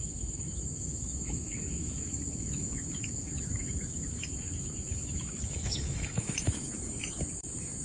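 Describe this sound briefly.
Insects, crickets or cicadas, keeping up a steady high-pitched drone over a low background rumble.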